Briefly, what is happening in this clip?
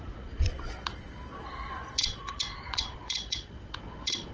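Soft handling thumps.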